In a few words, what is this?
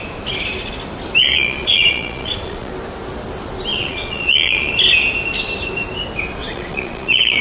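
bird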